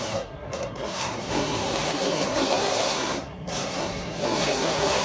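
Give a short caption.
Handheld electric percussion massager with a red infrared lamp head running against a person's lower back: a steady motor buzz whose pitch shifts as the head is pressed and moved, with brief dips in level several times.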